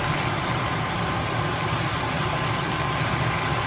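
Steady rushing noise with a faint constant whine, typical of a range hood exhaust fan running over a stove where chicken pieces are cooking in a wok.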